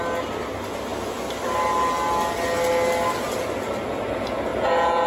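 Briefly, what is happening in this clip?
O gauge model diesel locomotive's sound system blowing its horn in four blasts (short, long, short.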